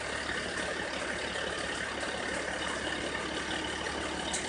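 Engine of the boat-hauling truck idling steadily, a constant low hum with no change in speed.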